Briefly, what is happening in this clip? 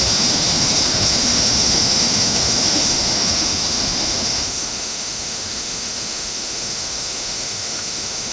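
Cicadas droning steadily and high over the even rush of a mountain stream.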